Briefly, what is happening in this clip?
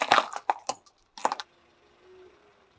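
Glass volumetric flasks full of liquid cracking and shattering under a car tyre.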